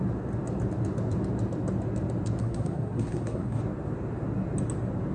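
Laptop keyboard typing: a run of quick light keystrokes through the first half and a couple more near the end, over a faint steady low hum.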